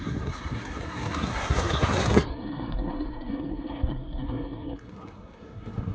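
Wind buffeting the microphone and tyre noise from an electric motorbike being ridden, in uneven gusts.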